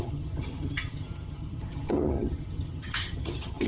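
Plastic solenoid valves and a coin acceptor module being handled and set down on a stone countertop: a few short knocks and clatters, the loudest about halfway through, over a steady low hum.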